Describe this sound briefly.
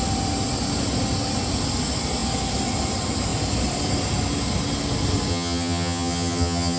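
Steady machine noise of a running rubber hose extrusion line: a constant hiss and hum, with a mid-pitched whine that fades in and out.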